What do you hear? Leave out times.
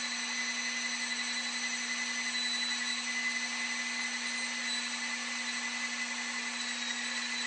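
A horizontal metal-cutting band saw running steadily through a steel beam, heard in two separate takes.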